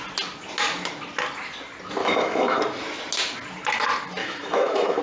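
Chunks of dark chocolate being dropped by hand into milk in a Cookeo multicooker's cooking bowl: irregular sharp clicks and knocks of the pieces and fingers against the pot, with some soft rustling in between.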